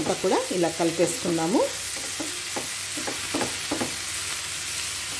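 Shredded cabbage sizzling in a hot non-stick frying pan while it is stirred with a wooden spatula, the spatula scraping and tossing through it. The sizzle cuts off suddenly near the end.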